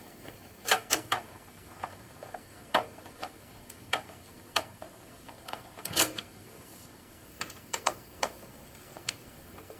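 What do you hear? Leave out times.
Irregular small metal clicks and ticks of a screwdriver backing out the screws that hold a power supply to the rear of a desktop PC case.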